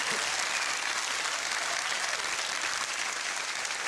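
Studio audience applauding, a dense steady clapping that eases off slightly toward the end.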